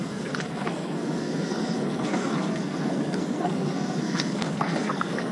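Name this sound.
water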